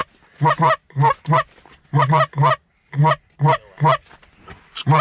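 Goose honking: about a dozen short, loud honks and clucks in quick pairs and threes, the rapid calling used to work Canada geese.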